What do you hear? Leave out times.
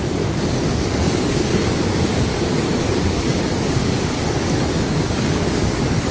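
A huaico, a fast mudflow of muddy water and debris, rushing steadily as an even, low-pitched wash of noise that never lets up.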